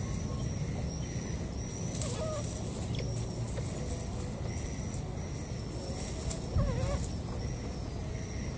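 Outdoor ambience with a short, high chirp repeating roughly once a second, and two brief wavering animal calls, one about two seconds in and one about seven seconds in.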